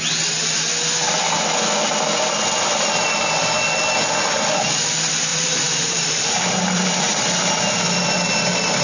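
Handheld power drill driving a homemade around-the-corner drill bit into wood. After a short burst at the start, it runs steadily from about half a second in, a continuous motor whine whose tone shifts slightly partway through.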